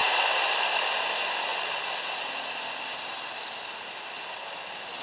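IPTN CN-235-220's twin turboprop engines running as the aircraft rolls along the runway after landing: a steady rush of propeller and engine noise with a high turbine whine, slowly fading.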